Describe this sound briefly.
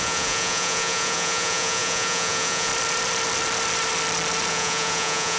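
Align T-Rex 500 electric RC helicopter in flight, heard through its own onboard camera: a loud, steady whine and buzz of the motor and rotors with several unchanging tones, at the same pitch throughout.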